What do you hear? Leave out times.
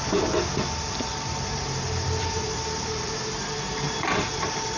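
Capsule-toy vending machine dispensing a plastic gacha capsule: a low wavering hum from the mechanism, a few separate knocks.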